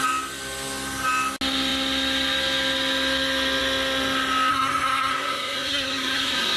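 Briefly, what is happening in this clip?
Tormach PCNC 770 CNC mill's spindle driving a 3/8-inch end mill through a deep circular pocket in metal plate: a steady machining sound with high squealing tones, the tool squealing but still cutting.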